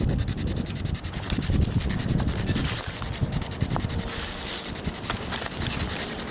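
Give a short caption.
Wind buffeting a handheld phone's microphone in an uneven rumble, with rustling and handling noise.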